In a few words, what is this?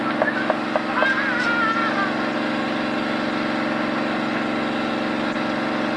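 concrete mixer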